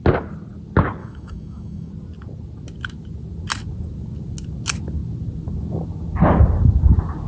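A few sharp knocks and two thin metallic clicks as a Sig Sauer P938 pistol is handled, then, once it is raised, a single louder shot about six seconds in, trailed by low thumps.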